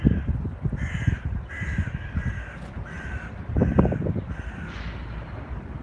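A bird calling: a run of about seven short, evenly spaced calls over roughly five seconds, ending a little after four and a half seconds in.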